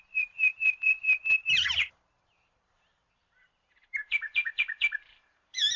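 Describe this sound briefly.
Indian ringneck parakeet calling: three runs of quick, evenly spaced high chirps, and four loud, harsh squawks that fall in pitch.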